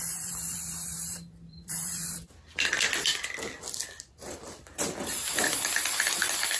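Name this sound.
spray can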